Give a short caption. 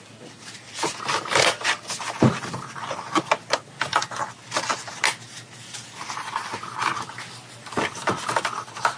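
Tissue paper rubbing and wiping over a cassette boombox's plastic cabinet.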